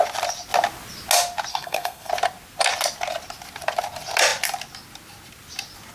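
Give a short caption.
Hard plastic Ninja blender lid with handle being turned over and handled by hand. It gives off irregular sharp clicks and knocks in clusters.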